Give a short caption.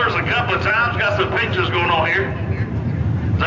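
People talking, with a man's voice most prominent, broken by a few short pauses.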